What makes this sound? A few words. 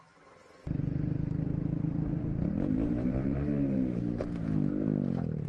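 motorcycle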